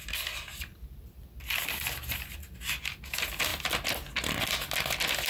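Paper book pages rustling and crinkling as they are handled. It is faint at first, then becomes a dense crackly rustle from about one and a half seconds in.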